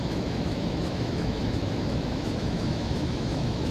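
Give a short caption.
Steady rushing noise of city traffic heard on the move.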